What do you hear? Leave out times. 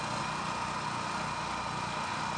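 Fire engine running steadily at the scene with its pump supplying the hose lines: a constant engine drone, broken by several brief silences.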